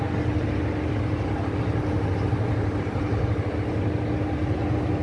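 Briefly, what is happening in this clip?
Chipping hammer running continuously at a fast, even blow rate, breaking hardened concrete inside a steel transit mixer drum.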